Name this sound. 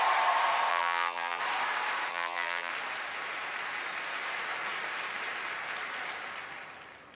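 audience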